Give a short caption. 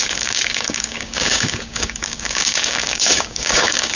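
Clear slime loaded with yellow foam beads being squeezed and stretched by hand, giving a continuous irregular crackling and crunching made of many small pops.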